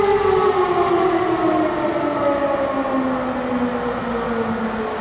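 E57 electro-mechanical siren winding down after a held tone, its pitch falling steadily as the rotor slows, at the end of a fire brigade alarm.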